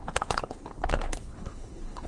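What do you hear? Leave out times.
A plastic bag crinkling and rustling as chicken feet in sauce are squeezed out of it into a bowl.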